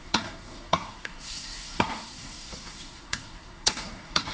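Cleaver chopping a mutton head on a wooden chopping block: a series of sharp knocks, about eight, at uneven intervals of a third of a second to a second.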